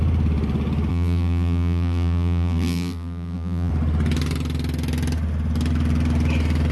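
Mini bike's small single-cylinder engine running, easing off briefly about three and a half seconds in and then picking back up.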